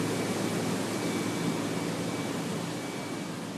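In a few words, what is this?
bees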